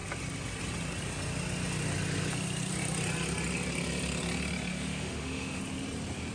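An engine running steadily with a deep, constant hum that swells slightly about one and a half seconds in, under a steady street hiss.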